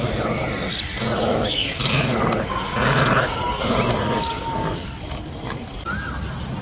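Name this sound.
dog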